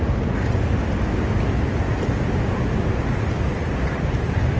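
Steady rushing of water in the tailwater below a hydroelectric dam, with a low rumble underneath and no letup.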